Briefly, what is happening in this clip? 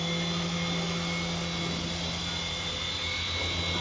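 Syma S109G mini toy RC helicopter's electric motors and coaxial rotors running steadily in flight.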